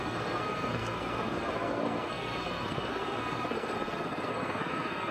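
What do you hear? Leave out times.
Mil Mi-17 helicopter's rotor beating as it flies low overhead.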